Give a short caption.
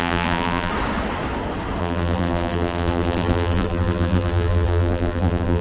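City road traffic.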